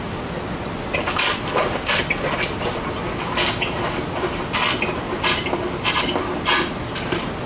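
Short, sharp clicks and wet smacks, about seven spread unevenly over several seconds, from sipping red wine and working it around the mouth to taste it.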